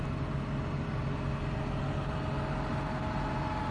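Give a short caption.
Steady engine idling sound like a heavy vehicle's, an even hum without change.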